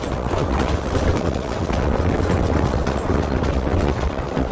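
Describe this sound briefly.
SE9 passenger train running along the track, with the steady rumble and rattle of the moving carriage and wind buffeting the microphone.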